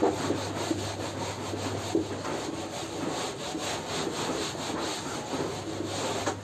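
A hand-held duster wiping marker off a whiteboard: a faint, continuous rubbing, with a light knock just after the start and another about two seconds in.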